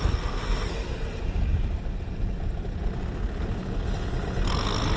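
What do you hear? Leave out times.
Kubota M6040SU tractor's diesel engine running under load while the tractor is bogged in deep mud.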